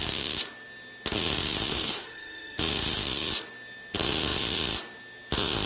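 MIG welder arc crackling in five bursts of about a second each, with short pauses between: stitch-welding an exhaust pipe joint one dot at a time across a deliberately left gap.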